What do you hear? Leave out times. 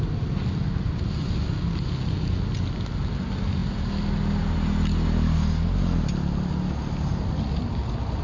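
Road traffic going by.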